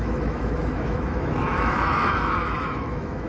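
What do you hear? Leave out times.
Steady airliner cabin noise.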